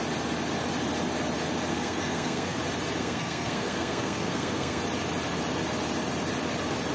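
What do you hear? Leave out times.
An engine running steadily with a constant drone, no change in pitch or level.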